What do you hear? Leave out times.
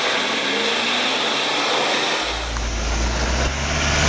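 Land Rover 4x4s driving through deep muddy puddles: engines running and water splashing and sloshing around the wheels. The sound changes abruptly a few times as the footage cuts from one run to the next.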